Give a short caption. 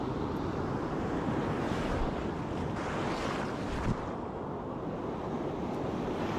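Ocean surf breaking and washing up the beach in a steady, continuous rush, with wind buffeting the microphone.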